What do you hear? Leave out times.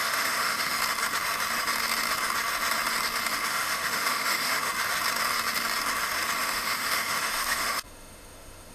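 Small electric motor spinning a pancake disc on a homemade turntable rig, running steadily with a whirring rattle.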